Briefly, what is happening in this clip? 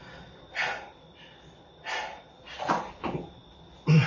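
A person's hard, sharp breaths mixed with the thuds of hands and feet landing on an exercise mat during a Navy SEAL burpee, about six short bursts.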